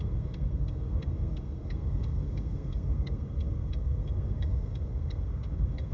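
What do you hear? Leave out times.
Car driving, heard from inside the cabin.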